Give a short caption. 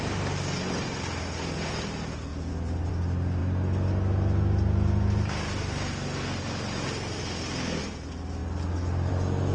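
Heavy machinery at work: a grapple-saw crane rig's engine revving up and down again and again.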